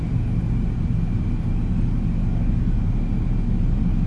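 Steady low background hum with a light hiss, unchanging throughout, with no distinct events.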